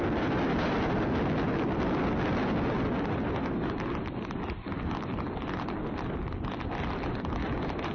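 Strong tornado winds buffeting the microphone: a loud, continuous rumbling roar with rapid, irregular thumping, dipping briefly about halfway through.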